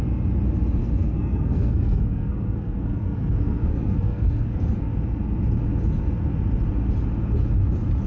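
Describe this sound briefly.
Car driving at steady speed: a continuous low rumble of engine and tyre noise on the road.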